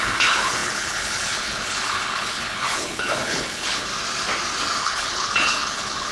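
Chunks of beef and spices sizzling in oil in a heavy Dutch oven while being stirred with a wooden spatula. The frying sizzle is steady, with a few light scrapes and knocks from the spatula against the pot.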